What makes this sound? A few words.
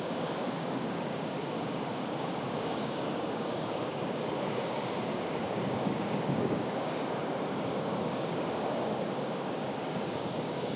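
turboprop aircraft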